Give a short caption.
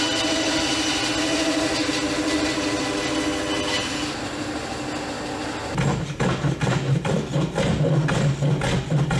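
A bandsaw runs steadily as a hardwood board is fed through it.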